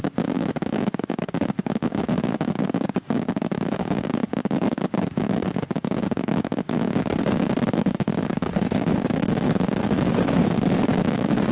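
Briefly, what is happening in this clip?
Daytime aerial fireworks bursting in a dense barrage.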